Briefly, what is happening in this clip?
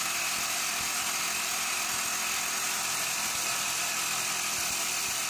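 Reciprocating saw (Sawzall) with a dull blade, running steadily as it cuts through a rusted sway bar end link bolt and spacer.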